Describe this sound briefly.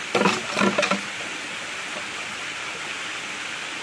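Steady rush of a flowing stream, with sharp knocks of a machete chopping bamboo.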